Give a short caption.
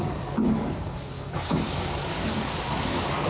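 Carpet-cleaning extraction wand working wet carpet in strokes.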